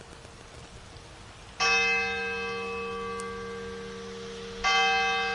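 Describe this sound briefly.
A single large church bell tolling.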